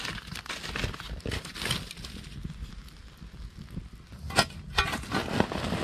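Wood fire of embers and a log crackling with scattered pops. About four and a half seconds in, a spade starts scraping and digging into the ash and coals of the fire pit.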